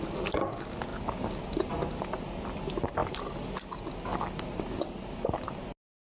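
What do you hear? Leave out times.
Close-miked wet mouth sounds of sipping and swallowing a milky drink from a large plastic cup: sharp wet clicks and gulps.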